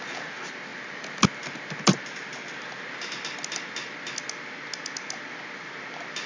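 Two sharp clicks about two-thirds of a second apart, then a run of faint light clicks, from a computer mouse and keyboard being worked.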